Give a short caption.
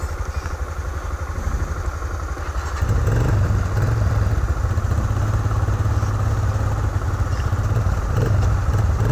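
Motorcycle engine running.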